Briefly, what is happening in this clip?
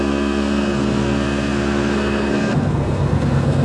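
Tracked grapple skidder at work: its diesel engine runs under a high, steady squeal and gliding squeals from its steel tracks as it drags a log.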